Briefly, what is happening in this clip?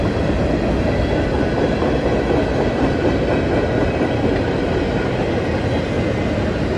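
Norfolk Southern freight train's cars rolling along the track.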